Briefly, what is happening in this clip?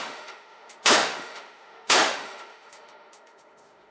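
CMMG Resolute AR-style rifle in 5.56 firing .223 rounds.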